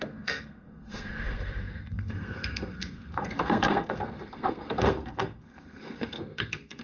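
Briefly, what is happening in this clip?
Hand ratchet on a socket extension clicking in short, irregular runs as bolts are snugged up, with metal clinks of the tool.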